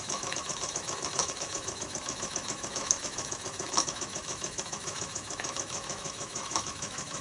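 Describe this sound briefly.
1929 Meccano steam engine's single-acting oscillating cylinder running in steam: a quick, even beat of exhaust puffs over a steady hiss. The beats grow gradually quieter.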